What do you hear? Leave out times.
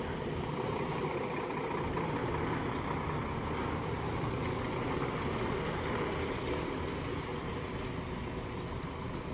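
Heavy lorries pulling away one after another in a convoy, a Scania tractor unit, a Volvo with a low-loader trailer and a MAN truck, their diesel engines running in a steady, unbroken mix.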